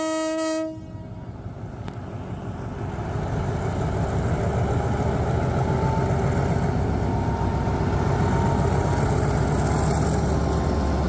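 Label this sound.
diesel train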